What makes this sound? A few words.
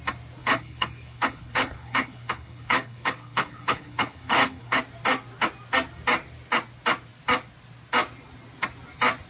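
floppy drive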